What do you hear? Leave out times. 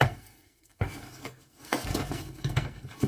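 A few knocks of the air fryer's non-stick basket against the worktop and plate.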